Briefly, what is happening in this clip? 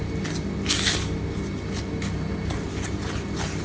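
Silicone spatula stirring and scraping a dry flour mixture in a wooden bowl: a quick run of soft scrapes and swishes.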